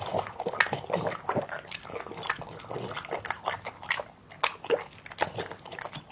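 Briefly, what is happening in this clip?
French bulldog eating noodles: wet chewing and lip-smacking, many quick clicks.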